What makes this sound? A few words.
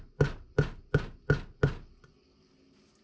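seal installer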